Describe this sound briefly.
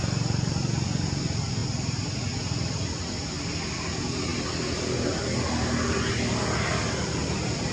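Outdoor ambience: a steady high drone of insects over a low engine rumble, with traffic swelling and fading a few times.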